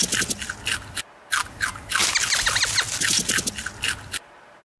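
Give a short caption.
Small bird chirping.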